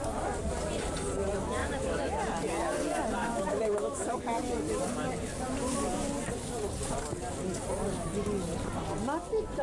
carmel-market, tel-aviv/yafo - carmel-market
a walk starting at Shafar 10, where a Cafè named שפר is, heading to the market, going right hand till the end at Magen David Square. Takes about 9 minutes.